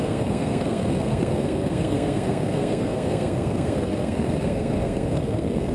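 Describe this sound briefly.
Porsche 911 GT3 lapping a racetrack at speed: its engine noise buried in a loud, steady low rush of wind and road noise on the onboard camera's microphone, with little change in level.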